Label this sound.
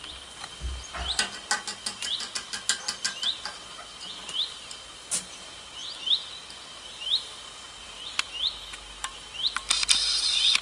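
toy figures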